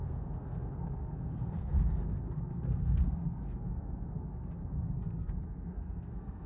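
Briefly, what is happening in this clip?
Inside the cabin of a BMW 750iL on the move: the V12 engine and tyres make a steady low rumble.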